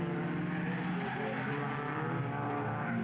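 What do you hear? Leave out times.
Several folkrace cars racing on a wet tarmac track, their engines revving hard at different pitches that rise and fall as they accelerate, lift and shift gear, with tyres squealing and skidding through the bends.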